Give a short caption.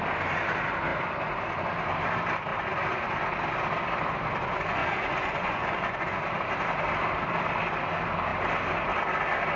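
Dense barrage of firecrackers and fireworks going off all over the city, merging into one continuous crackling din with no single bang standing out.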